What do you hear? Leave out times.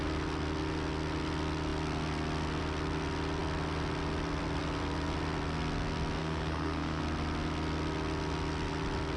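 Paramotor's Miniplane Top 80 two-stroke engine and propeller running steadily in flight.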